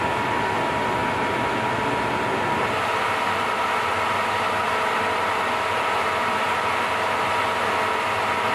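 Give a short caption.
Steady machine hum and hiss with faint high whining tones, like a running fan.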